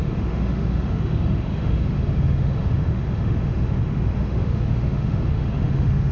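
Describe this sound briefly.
Helicopter in flight heard from inside the cabin: a loud, steady drone of engine and rotor, with thin steady whining tones above it.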